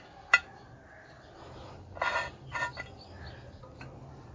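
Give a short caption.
Hard, crisp cake rusks knocked and set down on a ceramic plate: a scatter of short, dry clinks with a brief ring.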